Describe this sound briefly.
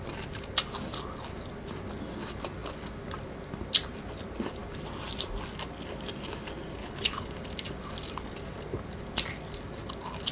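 Biting and chewing Mexican street corn on the cob: irregular sharp crunches as kernels are bitten off the cob, with chewing between bites.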